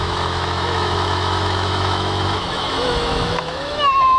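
Engine of a small hand-throttled vehicle running steadily over wind noise, easing off about two and a half seconds in. Near the end a child lets out a short, loud, high-pitched squeal.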